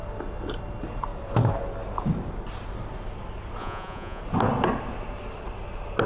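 Sharp plastic clicks of a car's push-release fuel filler flap being pressed open and pushed shut. There are about five clicks, with a close double click about two-thirds of the way in.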